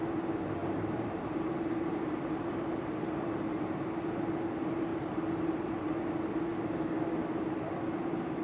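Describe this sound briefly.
Steady cabin drone of a Boeing 747-400 on the ground, its GE CF6 turbofans at low taxi thrust.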